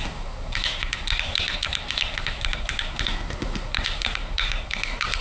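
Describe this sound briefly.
Keystrokes on a Typemaster 180 mechanical keyboard fitted with lubed C3 Equalz Tangerine v2 linear switches, a brushed stainless steel plate and GMK keycaps. The clacks come in quick runs with short pauses between them.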